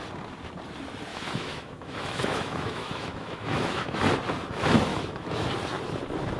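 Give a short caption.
Large nylon storage bags being hauled and handled, their fabric rustling and scraping in uneven swells.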